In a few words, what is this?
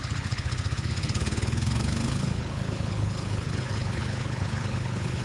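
small engine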